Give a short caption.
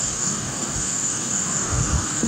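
Breathing of the person filming, close to the microphone, over a steady high-pitched hiss.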